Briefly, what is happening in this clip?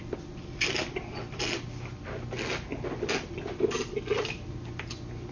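A wine taster sipping red wine and swishing it around his mouth.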